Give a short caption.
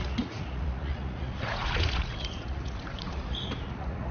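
Pool water splashing and trickling as a test-kit vial is filled from the pool and the excess tipped back out.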